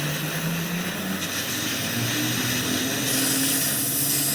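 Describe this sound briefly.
Oxy-acetylene torch hissing steadily as it heats and cuts the steel at the cracked spindle of a truck's rear axle housing. Under it runs a low hum, with a few short louder bursts.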